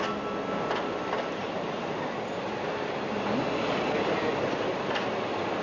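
Passenger train running over a wooden trestle viaduct, heard from an open carriage window: a steady rumble of wheels on rails with a few scattered clicks of the rail joints.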